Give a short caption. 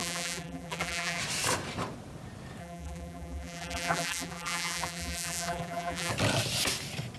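Sheets of drawing paper being handled and shuffled: irregular rustling and crinkling with scrapes as sheets slide over one another, broken by a few short pauses.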